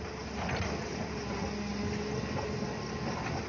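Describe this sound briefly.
JCB crawler excavator's diesel engine running steadily while its bucket digs into soil and rock.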